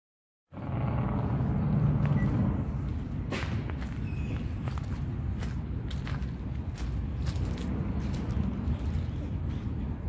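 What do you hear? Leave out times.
Outdoor ambience recorded while walking with a handheld camera: a steady low rumble of wind on the microphone, with scattered sharp ticks of footsteps and handling.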